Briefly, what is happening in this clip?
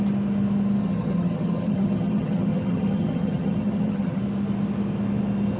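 Claas combine harvester running steadily at work.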